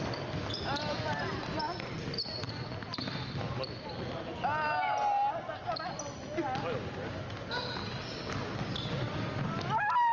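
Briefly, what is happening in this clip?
Basketball game on a hardwood gym court: the ball bouncing on the floor among short sharp knocks and the voices of people talking and calling out.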